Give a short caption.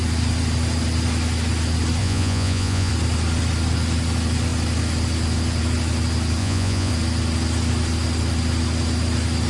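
Engines of a mobile tub-grinder wood shredder and a wheel loader running steadily: a constant low drone with a faint high whine above it.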